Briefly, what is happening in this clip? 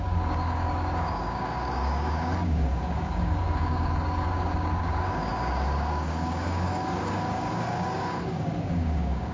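Terex wheel loader's diesel engine working under load, heard from inside the cab as the machine crushes scrap cars, with a steady high whine that drops out briefly a few times.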